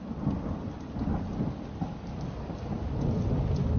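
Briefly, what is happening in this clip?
Rain fading in from silence.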